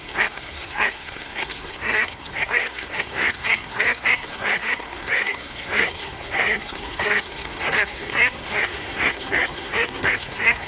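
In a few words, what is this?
duck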